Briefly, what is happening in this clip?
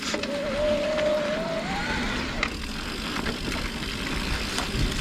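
Mountain bike in motion.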